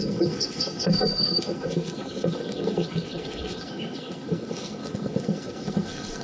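A forest songbird calling: a quick run of about five chirps, then a held high whistle, and a faint trill a couple of seconds later. Several sharp knocks and clicks, the loudest about half a second in, sound over a low rustle.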